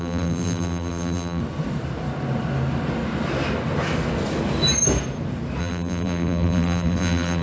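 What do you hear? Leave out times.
Running noise heard from inside a moving electric commuter train.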